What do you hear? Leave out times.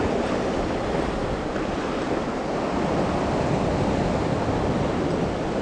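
Ocean surf breaking and washing over rocks below a sea cliff, a steady rushing noise, with wind buffeting the microphone.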